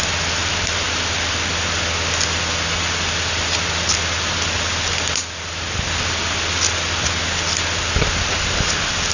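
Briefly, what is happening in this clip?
Steady airy hiss with a low hum from a desk fan running, with scattered sharp ticks and crackles as a kitten's paws press on and pull off a strip of brown packing tape.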